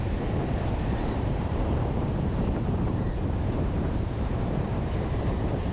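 Surf washing over a rocky shore mixed with wind buffeting the microphone, a steady, loud rush with no breaks.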